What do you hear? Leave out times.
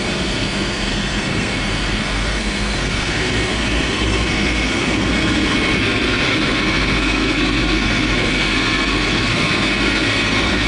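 Steady cabin noise of a Tupolev Tu-154 airliner in flight: the rumble and rush of its jet engines and the airflow.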